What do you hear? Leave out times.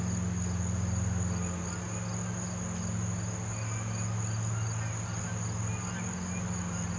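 Insects chirring steadily in a high, fast-pulsing trill, over a steady low hum.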